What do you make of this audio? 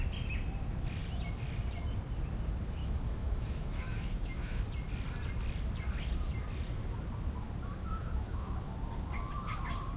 Newport Lakes, summer morning
A summer morning field recording at Newport Lakes Reserve, a former bluestone quarry and rubbish tip in the Western Melbourne suburb of Newport. The area is now a vast suburban park with a native nursery and twin human-made lakes, popular with many species of birds and people.
This recording was made using a Sony PCM-M10 recorder's built-in omnidirectional stereo microphones.
It was taken on January 15 2011 at 8.30am, on unceded Boon Wurrung land, part of the Eastern Kulin nations. I acknowledge the sovereignty of the traditional owners and pay my respects to their elders and all First Nations people.
ambiance, ambience, atmos, australia, birds, boon-wurrung, field-recording, insects, melbourne, naarm, nature, newport, newport-lakes